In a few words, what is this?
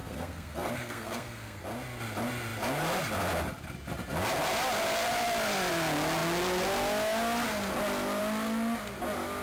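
race car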